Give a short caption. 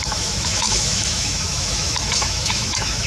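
Forest ambience.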